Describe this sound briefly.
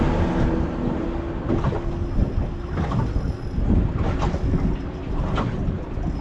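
Wind buffeting the microphone over a low rumble.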